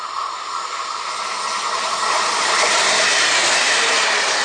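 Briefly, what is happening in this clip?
Red regional passenger train approaching and passing close by at speed.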